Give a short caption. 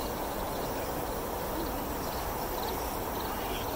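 Wind rumbling on the microphone.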